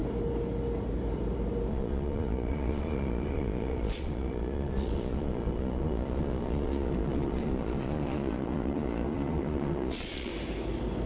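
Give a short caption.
Steady engine and wheel noise inside the cab of a GO Transit EMD F59PH diesel locomotive running into a station.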